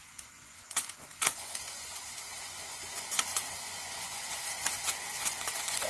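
A thin film of liquid in the bottom of a pot heating on the stove, crackling and sizzling and growing steadily louder. A couple of sharper pops come about half a second in.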